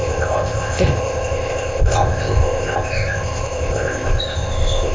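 Small 12 V hot-water circulation pump running with a steady whine over a low rumble, working against air trapped in the line. A few clicks and knocks come through, the loudest about half a second in.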